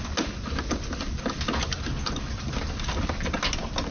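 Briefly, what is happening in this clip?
Small clicks and scrapes of a screwdriver and hard plastic as the bottom battery cover of a Gallagher S40 solar fence energizer is unscrewed and pulled off.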